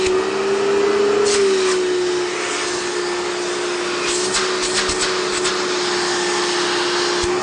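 Hoover Turbopower 3 U2880 upright vacuum cleaner's motor running with a steady whine. The pitch rises slightly, then drops back about one and a half seconds in. Scattered clicks run throughout.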